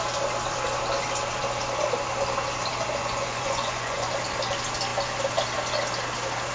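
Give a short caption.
Aquarium water noise: a steady trickling and bubbling with small ticks, over a steady low hum.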